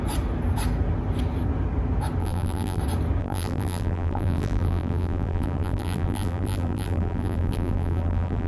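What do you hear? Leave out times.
Drawing strokes scratching across sketchbook paper, in short runs with brief pauses, over a steady low hum.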